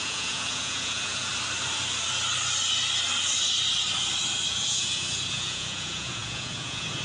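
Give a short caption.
Tadano truck crane's diesel engine running as the crane drives along, with a loud high whistling hiss that makes it sound like an aircraft.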